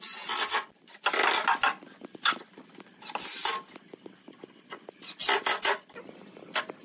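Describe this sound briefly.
Cordless impact driver driving screws into a pine board.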